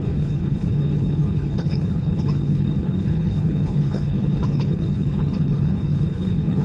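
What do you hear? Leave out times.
Airbus A320's CFM56-5B engines at idle heard inside the cabin.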